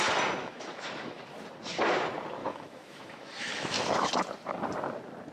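Water from a kitchen sink tap splashing in several short bursts as hands are rinsed under it.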